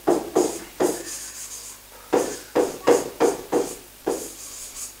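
Marker pen writing on a board: a run of faint, short strokes with a brief pause near the middle, as a word is written out.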